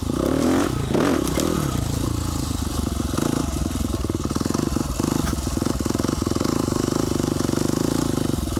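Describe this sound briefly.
Husqvarna dual-sport dirt bike engine running steadily as the bike is ridden over rough forest ground, the revs shifting a little with the throttle, with short knocks and clatter from the bike over bumps.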